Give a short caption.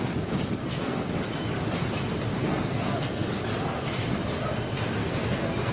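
A Class 66 diesel locomotive, with its EMD two-stroke engine, passes close by hauling a freight train.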